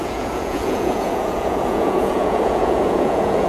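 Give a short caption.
New York City Subway R62A train pulling into an underground station and running along the platform: the loud rumble and rattle of the cars' steel wheels on the rails.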